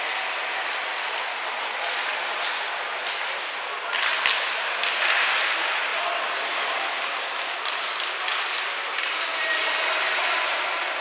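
Ice hockey rink sound during play: skates scraping and carving on the ice, with louder scrapes about three and a half seconds in and again a second later, and faint distant shouts.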